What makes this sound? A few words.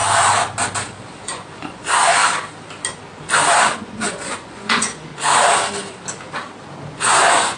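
vegetable peeler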